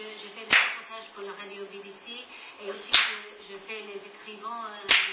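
Three sharp cracks or smacks, evenly about two seconds apart, over faint speech from a television.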